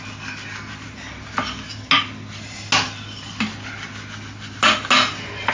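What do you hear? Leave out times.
Wooden rolling pin flattening dough on a wooden cutting board.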